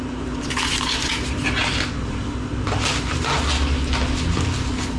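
Cosmetic packaging being handled, with scattered rustles and light clicks, over a steady low hum.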